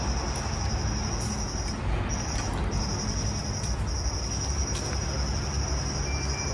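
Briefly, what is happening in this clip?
Crickets trilling: a steady high-pitched chirring with a few brief breaks, over a low steady rumble.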